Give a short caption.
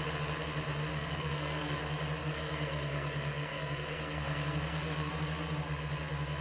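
Quadcopter drone's electric motors and propellers running steadily in flight, heard from on board, with a constant high whine over a low hum.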